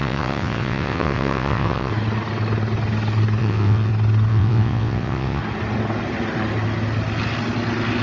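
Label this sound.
helicopter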